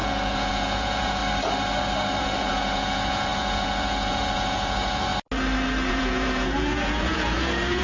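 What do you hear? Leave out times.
Flatbed tow truck's engine running steadily with a mechanical hum.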